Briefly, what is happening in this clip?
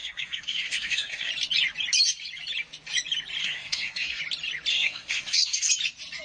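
Young hand-fed bird giving rapid, harsh begging calls, chirping and squawking almost without a pause.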